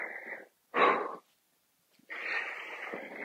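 A man breathing hard with exertion while pressing dumbbells overhead: a brief breath at the start, a sharper one about half a second in, and a long breath through the second half.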